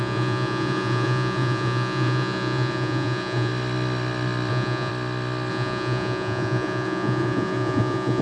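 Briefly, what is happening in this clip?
Boat engine running steadily at constant speed, a loud low hum with an even, unchanging pitch.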